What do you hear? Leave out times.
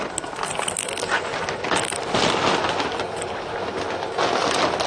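Rustling and crinkling of a plastic sack of wood pellets being handled, with scattered small clicks.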